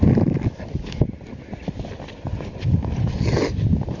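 Booted footsteps crunching through deep snow, about half a dozen steps in a row.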